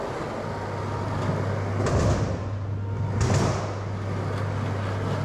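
Skateboard wheels rolling on a smooth concrete floor, a steady low rumble, with two short, louder knocks about two and three and a half seconds in.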